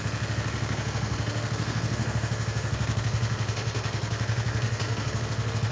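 Small single-cylinder four-stroke 6.5 hp engine of a FORZA tracked motor-tow idling with an even, rapid firing beat just after a cold start on fresh oil, running evenly like clockwork.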